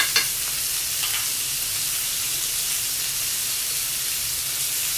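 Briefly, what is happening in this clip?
Meat sizzling on a tabletop yakiniku grill, a steady frying hiss.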